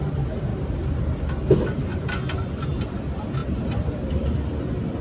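Light metal clicks and knocks as a truck clutch pressure plate is handled and seated against the flywheel housing, with one sharper knock about one and a half seconds in. A steady high hiss and a low hum run underneath.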